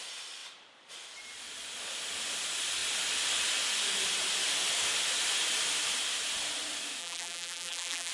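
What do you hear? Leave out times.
Loud, steady hiss of steam escaping around a JS 2-8-2 steam locomotive under overhaul.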